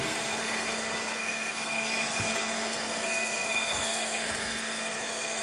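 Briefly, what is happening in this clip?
Battery-powered DeWalt leaf blower running steadily: a constant rush of air over a steady motor whine, as it blows standing water across a wet concrete floor.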